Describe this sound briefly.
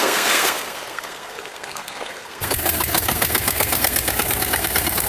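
A toy dump truck splashing into water.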